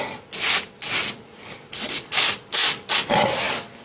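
A series of short, uneven rubbing or hissing noises, about eight in four seconds, close to the microphone during hand work in a car's wheel arch.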